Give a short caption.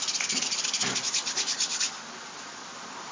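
Hands rubbing or working something off-camera.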